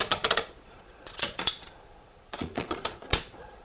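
Light clicks and clatter of small workshop tools being set down and hung on a wall rack, in three short clusters with one sharper knock near the end.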